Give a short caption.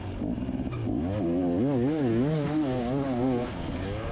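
A 2024 KTM 300 XC's two-stroke engine revving up and down again and again as the dirt bike is ridden.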